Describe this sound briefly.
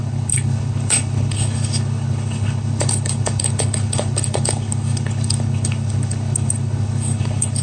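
A person chewing a mouthful of instant ramen noodles with Cheez-It crackers mixed in: scattered soft crunches and mouth clicks, a couple of them sharper.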